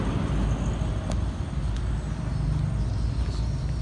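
Steady low rumble of vehicle traffic by the roadside, with a couple of faint clicks in the first second and a half.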